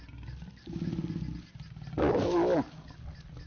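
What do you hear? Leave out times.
Lions growling in low repeated rumbles.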